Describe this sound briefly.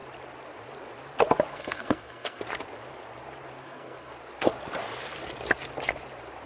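River stones being lifted and set down on other stones in a shallow stream: sharp clacks of rock on rock at irregular intervals, some with a short splash, over the steady rush of running water.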